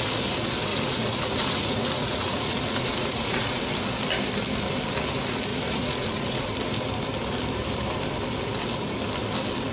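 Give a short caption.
Sausages frying in oil in a non-stick frying pan.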